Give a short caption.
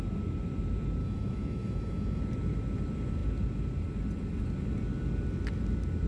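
Jet airliner cabin noise heard from a window seat during descent: a steady deep rumble of the engines and rushing air, with a faint steady high whine over it.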